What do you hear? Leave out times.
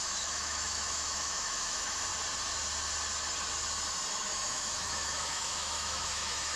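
Small pneumatic right-angle cut-off tool running at full speed, its thin wheel cutting a circular hole through a steel plate: a steady high whine with a strong hiss.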